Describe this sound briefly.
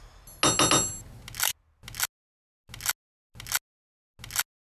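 Giant hollow plastic toy building blocks being pressed onto one another.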